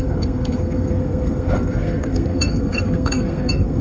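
A cat eating chopped carrot with bonito flakes from a ceramic bowl, chewing softly. In the second half come a few sharp, ringing clinks against the bowl, over a steady background hum.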